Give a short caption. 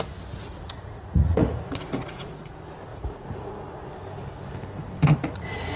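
Cordless drill driving stainless steel mounting screws into a boat's switch panel.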